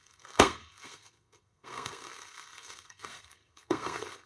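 Cardboard box and plastic packaging rustling and crinkling as they are handled, in irregular bursts, with a sharp knock about half a second in that is the loudest sound.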